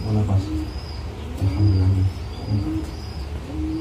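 Birds calling: a dove cooing low several times, with short, high chirps from another bird repeating throughout.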